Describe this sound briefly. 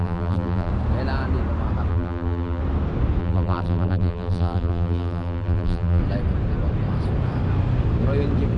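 Motorcycle engine running steadily at cruising speed under a constant rush of wind and road noise, heard from a camera mounted on the moving bike.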